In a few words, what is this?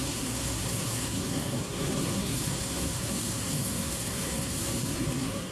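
balloon burner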